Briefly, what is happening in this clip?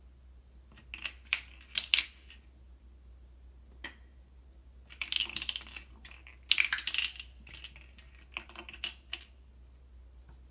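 A Bengal kitten batting a small hard object around a dry ceramic sink basin.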